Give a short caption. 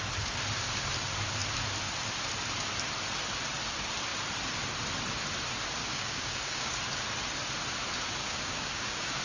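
Hail falling steadily: a dense, even hiss of small hailstones hitting the ground and the pool.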